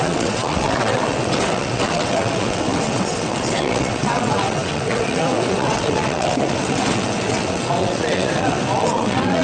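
Indistinct murmur of spectators' voices, with the hooves of horses and cattle moving on soft arena dirt, and a short sharp knock about six and a half seconds in.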